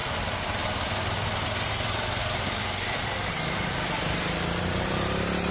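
Road traffic: small vehicle engines running with a steady low hum. One engine grows louder and rises in pitch near the end as it passes close by.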